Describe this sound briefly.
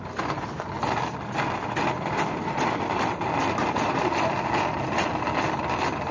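Metal shopping cart rattling as it is pushed along a concrete floor, its wheels rolling with a run of irregular clicks and knocks.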